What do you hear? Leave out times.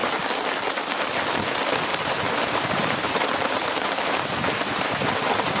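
Steady hiss of rain with faint scattered drips.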